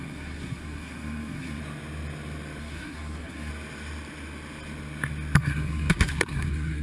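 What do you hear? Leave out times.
Motorboat engine running steadily at speed, a constant low drone under the rush of the wake.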